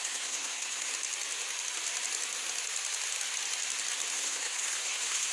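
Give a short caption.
Model train of the E257 series running along a plastic viaduct track: a fast, dense clicking rattle of its wheels on the rails.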